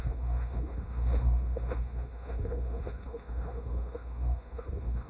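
Shallow muddy flood water sloshing and splashing in irregular bursts as someone wades through it, over a steady low rumble.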